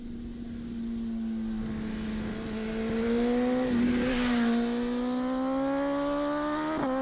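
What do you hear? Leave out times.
BMW S1000RR sportbike's inline-four engine passing by at speed.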